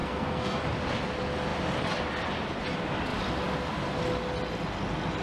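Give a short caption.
Road vehicle noise: a steady engine drone with a constant hum through the first two-thirds. After a sudden break, street traffic passes with a heavy, uneven low rumble.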